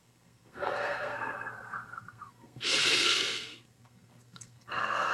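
A woman's slow, quiet, audible breathing: three long breaths in the course of a few seconds, the middle one shorter and breathier, during a guided breathing meditation.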